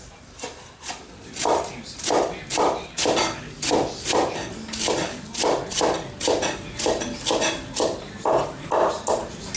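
Cleaver chopping leafy green stalks on a wooden cutting board: a steady run of sharp chops, about two a second, that stops about nine seconds in. A faint steady high tone follows near the end.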